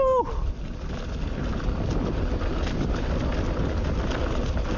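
Mountain bike riding a dirt forest trail: a steady rush of wind on the helmet or bike camera's microphone over a low tyre rumble, with light scattered rattles from the bike.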